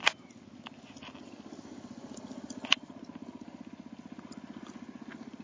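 Distant off-road motorcycle engine running out of sight, a steady pulsing drone that swells slightly near the end. Two sharp clicks, about half a second and two and a half seconds in.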